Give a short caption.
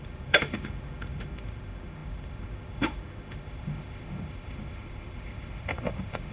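Water poured from a bottle into a small metal kettle.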